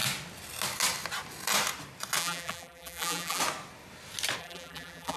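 Long rubber foot strip being peeled off a laptop's bottom case, its double-sided adhesive tape crackling and snapping as it lets go, in a string of irregular clicks.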